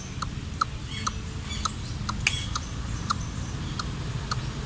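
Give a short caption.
Birds calling.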